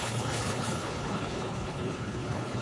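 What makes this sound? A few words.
train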